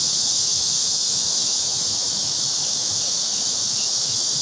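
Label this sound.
cicada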